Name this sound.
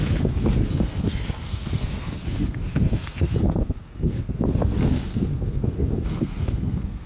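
wind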